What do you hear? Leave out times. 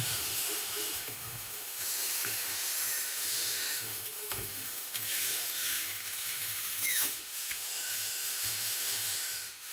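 Tap water running into a metal pot of sliced purple yam in a stainless steel sink, while a hand swishes the pieces to rinse them.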